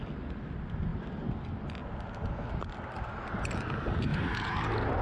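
A car passing on the street, its tyre and engine noise building to its loudest near the end, with a few light clicks on top.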